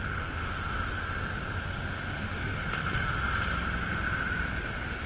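A released walleye splashing briefly into lake water about three seconds in, over a steady faint hiss.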